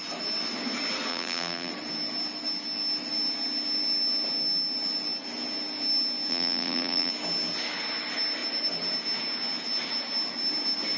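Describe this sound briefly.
Square-tube induction quenching line running: a steady machinery drone with a constant high-pitched whine and a low hum, swelling briefly with hiss a few times.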